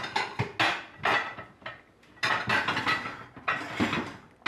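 Dishes clattering and clinking against each other as they are taken out of a kitchen cabinet, a quick run of sharp knocks with short ringing tails.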